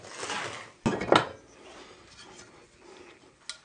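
A short scraping swish, then two sharp clacks as hand measuring tools are handled and set down on an OSB board, the second clack the loudest, and a faint tick near the end.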